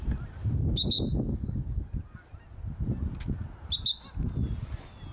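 Canada geese honking as a flock comes in, with two short high beeps about three seconds apart.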